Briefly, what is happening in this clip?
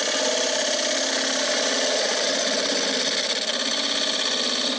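Wood lathe starting up and running with a steady whine.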